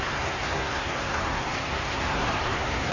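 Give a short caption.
Arena crowd cheering, a steady wash of noise that builds gently.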